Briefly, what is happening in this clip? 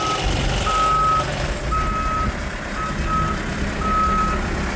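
Manitou MT1337 telehandler's diesel engine running.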